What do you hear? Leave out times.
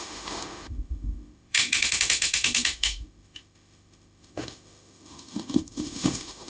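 Plastic cling film crinkling as hands handle a film-wrapped cardboard box.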